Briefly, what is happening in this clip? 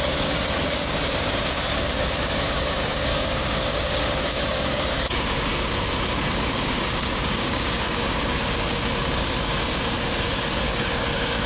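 Engines of parked emergency vehicles idling, a steady hum.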